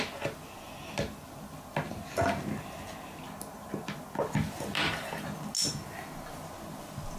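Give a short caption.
Chunky plastic K'nex Kids pieces clicking and knocking as they are fitted together and handled on a wooden tabletop: about a dozen scattered light clicks.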